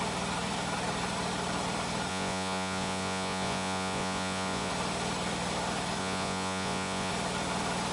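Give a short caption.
Hotpoint washing machines on a spin-only cycle, drums spinning at high speed, up to 1200 rpm: a steady hum of motors and drums.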